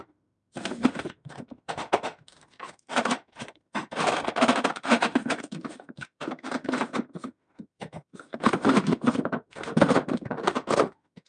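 Makeup compacts, palettes and tubes clattering and scraping against a clear acrylic drawer organizer as they are packed into its drawers: irregular clicks and rustling handling noise, with brief gaps between bursts.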